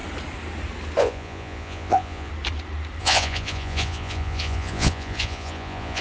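Footsteps crunching on railway ballast stones: irregular sharp crunches and clicks about twice a second over a steady low rumble of wind on the microphone.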